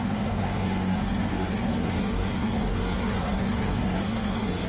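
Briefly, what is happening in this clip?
TGB Blade 550 4x4 ATV's single-cylinder four-stroke engine running under way at a steady cruise.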